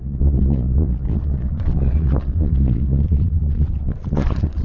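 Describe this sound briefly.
Footsteps crunching irregularly on a gravelly lava-rock trail, over a heavy low rumble of wind on the microphone.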